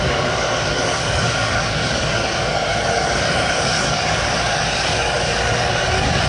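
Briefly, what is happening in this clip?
Kubota M5140 tractor's diesel engine running steadily under load while it drives a CM165 drum mower through standing hay.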